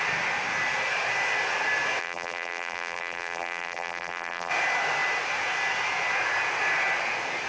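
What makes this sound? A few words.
jet engine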